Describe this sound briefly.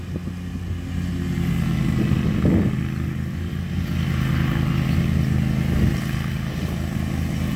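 Engine of a zero-turn riding lawn mower running steadily under load as it cuts grass, with irregular low rumbles.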